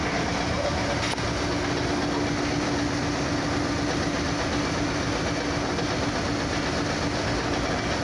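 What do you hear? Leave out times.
Steady, loud mechanical running noise from nearby machinery.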